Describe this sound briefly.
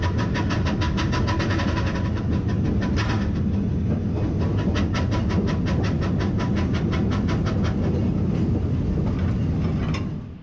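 Narrow-gauge steam locomotive running along the line, heard from on board: a loud, steady rush of rapid, even exhaust beats and rail noise.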